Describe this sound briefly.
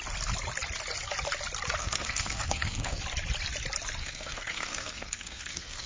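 Small woodland stream trickling and babbling over stones and leaf litter: a steady watery patter.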